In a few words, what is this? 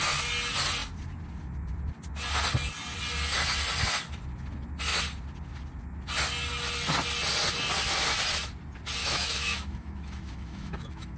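chainsaw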